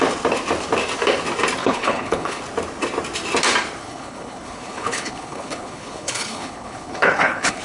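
Hand screwdriver backing screws out of the plastic housing of a Roomba automatic clean base, a quick run of small clicks and scrapes that stops about three and a half seconds in. A short clatter of handled parts comes near the end.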